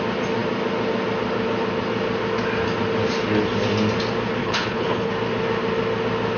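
Steady machine hum with a constant mid-pitched tone, like a running fan or appliance motor. A few light clicks and rustles come through in the middle as a tape measure is pulled out across the pine boards.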